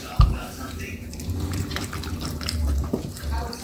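Two dogs licking and chewing at a frosted cake, making wet smacking and lapping noises with many small clicks. There is a single sharp thump about half a second in.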